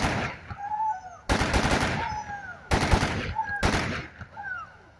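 Automatic gun fire: four short bursts, each a rapid string of shots with a ringing echo after it, spread over about four seconds.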